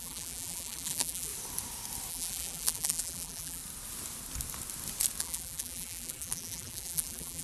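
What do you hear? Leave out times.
Open wood fire crackling, with scattered sharp pops over a steady low burning sound.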